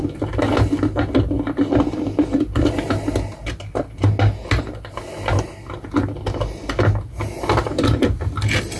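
Screwdriver working a Torx screw out of the soldering station's aluminium enclosure: a run of small, irregular clicks and ticks.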